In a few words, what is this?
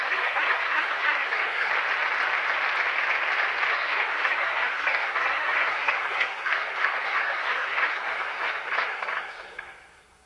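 applause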